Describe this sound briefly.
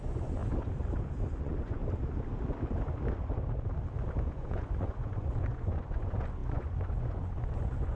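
Heavy wind buffeting the microphone of a racing cyclist's camera at speed: a loud, steady low rumble with rushing air noise over it.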